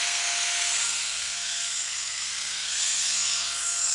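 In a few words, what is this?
angle grinder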